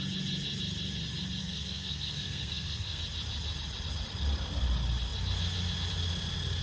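Outdoor ambience: a steady, high insect trill, cricket-like, with a low engine-like rumble underneath.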